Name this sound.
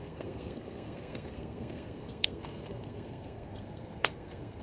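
bean picking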